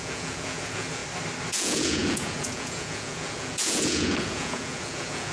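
AR-15 rifle in 5.56 NATO fired twice, about two seconds apart, each shot followed by the echo of an indoor range.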